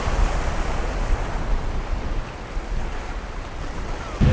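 Waves breaking and washing against the boulders of a rock jetty, with wind rumbling on the microphone. The rumble swells louder near the end.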